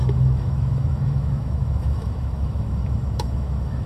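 Steady low rumble in the background, with one sharp click about three and a half seconds in.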